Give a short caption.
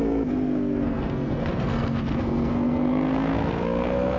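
Yamaha R1 inline-four sport bike engine at racing speed, heard on board with wind rush.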